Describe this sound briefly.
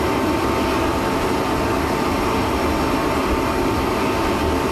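Steady jet aircraft engine noise, with no break or rise or fall.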